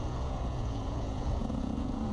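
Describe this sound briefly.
Off-road motorcycle engine under way, revving up and backing off over and over, its pitch climbing and dropping with throttle and gear changes.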